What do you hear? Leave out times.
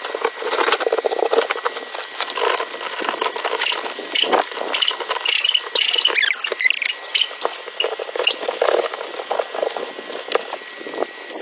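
Sandpaper rubbed by hand over the metal roof flashing and old sealant around a stovepipe's screw heads, scuffing in short, irregular strokes. This is the surface prep before resealing the flue.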